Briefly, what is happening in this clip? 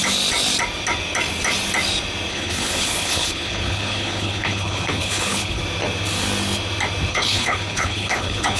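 A wooden spatula sanded on a motor-driven drum sander: a steady motor hum under the rasp of the abrasive drum on wood.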